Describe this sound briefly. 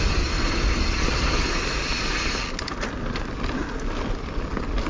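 Downhill mountain bike descending a rough bike-park trail, recorded by a camera on the rider or bike: constant wind rumble on the microphone, with tyre noise and frequent rattles and knocks over the rough ground, easing briefly a few times.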